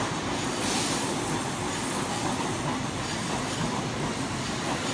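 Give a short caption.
JR East E231-series electric commuter train passing over a level crossing.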